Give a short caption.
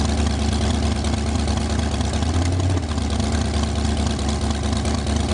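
Dragster engine idling steadily, heard from the on-board camera in the cockpit.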